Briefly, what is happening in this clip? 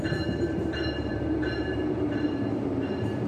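Passenger train rolling past the platform.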